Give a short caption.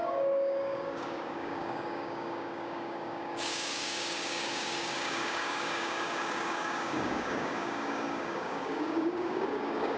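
R46 subway train departing a station, heard from the platform. It opens with the last note of the falling two-tone door chime.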